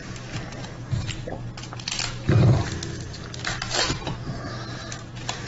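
Foil wrapper of a 1993-94 Fleer Ultra basketball card pack being torn open by hand, faint tearing and crinkling in a few short bursts, the loudest around two to two and a half seconds in and again around three and a half seconds in.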